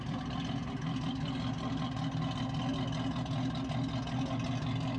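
1977 Chevrolet Camaro's V8 idling steadily through its twin exhaust pipes, a loud, even burble.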